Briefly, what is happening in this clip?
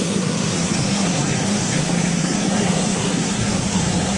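Boat engine running at a steady pace with a constant low hum while the boat cruises across open water.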